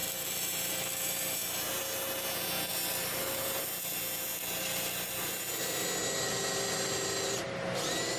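Arc welding on the Audi R8's aluminium front frame: a steady hissing arc with an even hum, as a bead is laid to fill the crack. About seven and a half seconds in it gives way to a different, shorter power-tool whine that rises and then levels off.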